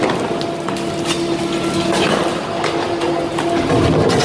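DEMAREC hydraulic demolition shear on an excavator crushing a reinforced concrete slab: a steady machine hum with scattered cracks and crunches of breaking concrete, the loudest crunching near the end.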